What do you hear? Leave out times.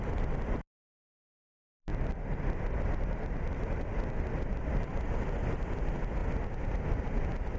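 Niagara's Horseshoe Falls pouring over its crest, a loud, steady, dense rushing noise with deep rumble.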